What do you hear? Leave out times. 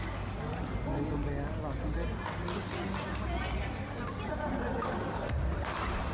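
Badminton rally: sharp racket strikes on the shuttlecock over a murmur of spectators' voices.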